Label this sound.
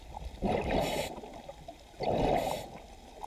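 underwater water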